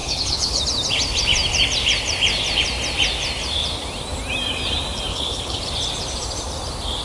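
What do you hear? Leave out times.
Several songbirds singing over a steady background hiss: repeated chirps and fast high trills, one phrase after another.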